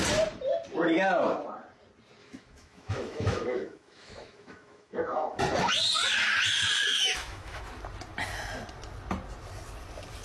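Young children's voices, rising to loud, high-pitched excited squealing about five and a half seconds in that lasts a second and a half. A low steady hum follows to the end.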